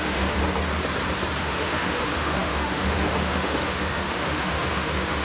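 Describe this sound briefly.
Motorcycle engines running steadily inside a wooden wall-of-death drum, a loud unbroken din with no sharp revs.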